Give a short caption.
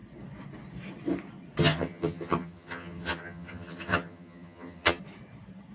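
Irregular small clicks, snaps and taps of a plastic alarm door sensor being handled, its case opened and its A23 button battery swapped.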